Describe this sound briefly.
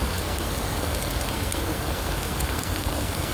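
Wood fire burning in a tatakua clay oven: a steady hiss with scattered sharp crackles and pops from the burning logs.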